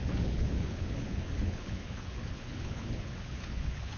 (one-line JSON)
{"title": "Berlin Bürknerstr., backyard window - rain and thunder", "date": "2016-05-30 14:05:00", "description": "a light thunderstorm arrives\n(Sony PCM D50, Primo EM172)", "latitude": "52.49", "longitude": "13.42", "altitude": "45", "timezone": "Europe/Berlin"}